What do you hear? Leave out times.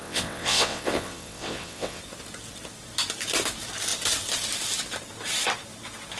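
Hands handling and opening cardboard trading-card boxes and their plastic wrapping: irregular crinkling, tearing and rustling with small clicks and taps of cardboard.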